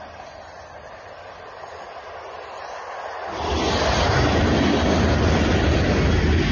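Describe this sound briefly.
Cars of a passing freight train, covered hoppers and boxcars, rolling by on steel rails.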